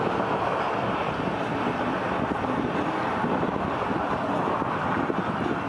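Steady rushing noise of road traffic on the highway, even throughout.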